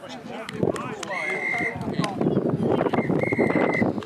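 Referee's whistle blown twice, a steady shrill blast of about half a second and then a longer one near the end, over players' shouting voices; these are plausibly the full-time whistles.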